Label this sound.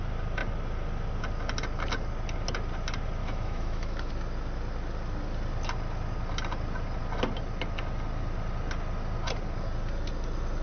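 air conditioner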